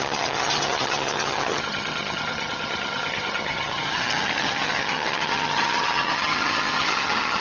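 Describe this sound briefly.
A harvesting machine clattering loudly as it drops soil into a trailer.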